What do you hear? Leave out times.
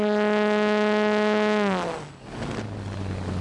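ParkZone T-28 Trojan RC plane's electric motor and propeller whining, heard from the onboard camera, with wind rushing past.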